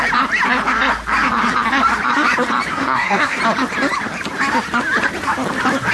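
A large flock of domestic ducks quacking all at once, many calls overlapping without a break, with goose honks mixed in.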